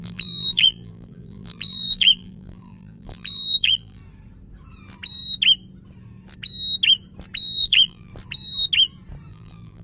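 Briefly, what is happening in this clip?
A caged tailorbird singing loud, sharp, high chirps.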